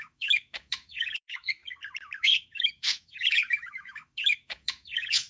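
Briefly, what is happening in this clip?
Male budgerigar warbling: a long, near-continuous chatter of quick chirps, squeaks and clicks, broken by brief pauses.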